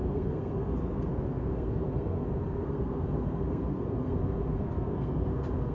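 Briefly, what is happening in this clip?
Steady cabin noise of an Airbus A321neo in flight: a continuous drone of engines and airflow with a constant hum, and a few faint ticks.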